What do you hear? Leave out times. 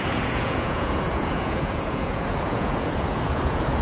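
Inline skate wheels rolling steadily on a paved path, with road traffic going by alongside.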